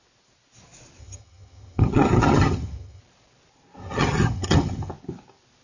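Handling noises close to the microphone as a pair of tongs picks up a small piece of freeze-dried cricket: a brief faint rustle, then two loud bouts of scraping and rubbing of about a second each, the second with a sharp click.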